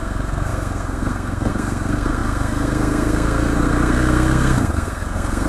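Trail motorcycle engine running under steady throttle while riding. Its pitch climbs slowly, then the revs drop sharply just before four and a half seconds in and it carries on at a lower note.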